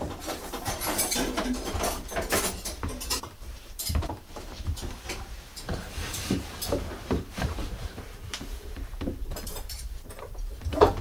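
Kitchen handling sounds: scattered clinks and knocks of dishes and cutlery and a drawer being worked, with a louder knock near the end.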